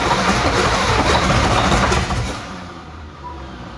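Long-dormant old diesel truck engine cranking and catching on ether sprayed into its intake. The loud run cuts off a little over two seconds in, leaving a quieter low hum: a start attempt that does not keep running.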